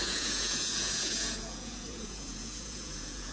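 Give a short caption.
Aerosol wound spray hissing onto a cat's freshly stitched amputation stump in two bursts.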